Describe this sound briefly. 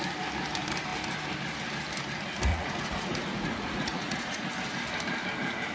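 Lionel O-gauge K-Line 21-inch aluminium passenger cars rolling over model track: a steady rumble with scattered clicks from the wheels.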